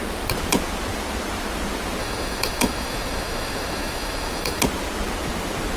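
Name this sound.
computer mouse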